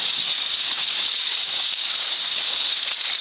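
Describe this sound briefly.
Steady loud rushing of wind and water heard from a boat moving over choppy water.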